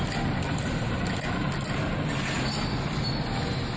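Claw crane machine moving its claw into position, a steady low hum with faint scattered ticks.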